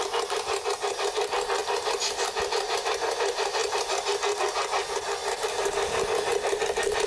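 Spirit box sweeping through radio stations, giving a steady run of rapid, evenly spaced choppy bursts of static and radio fragments. It cuts off suddenly near the end.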